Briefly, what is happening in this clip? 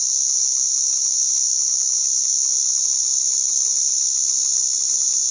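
White drummer cicada (Arunta perulata) calling: a continuous, steady, high-pitched buzz with no breaks or changes in pitch.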